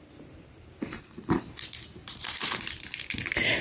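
Rustling and crinkling of bags being handled: scattered light rustles and clicks start about a second in and grow denser and louder over the last two seconds.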